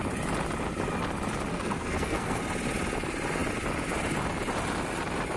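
Motorboat engine running steadily at cruising speed, a loud, fast-pulsing drone, as the wooden boat moves across choppy lake water.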